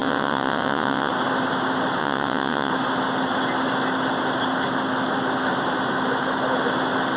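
Fire engine idling: a steady, unchanging engine drone with a constant hum.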